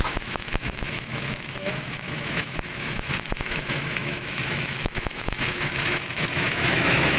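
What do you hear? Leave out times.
Luffa gourd pieces sizzling as they are stir-fried in a stainless steel wok, a steady frying hiss.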